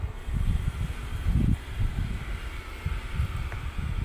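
Wind buffeting the microphone: irregular low rumbling gusts.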